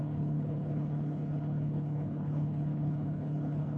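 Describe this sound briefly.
Ultralight aircraft's piston engine and propeller running steadily in cruise flight, heard from inside the cockpit: an even, unchanging hum with a strong low pitch.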